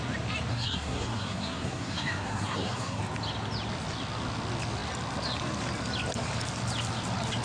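Horse trotting on a grass dressage arena, its hoofbeats heard under many short, repeated high bird chirps.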